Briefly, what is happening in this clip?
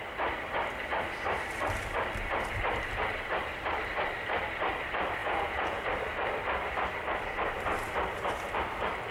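Maunsell Q class 0-6-0 steam locomotive 30541 hauling a goods train towards the listener.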